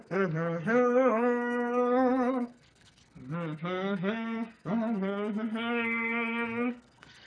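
A man humming a tune to himself: two phrases of long held notes with a slight waver in pitch, broken by a short pause.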